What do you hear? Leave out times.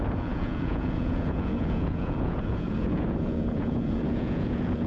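Off-road motorcycle engine running hard, its pitch rising and falling again and again as the throttle is opened and closed.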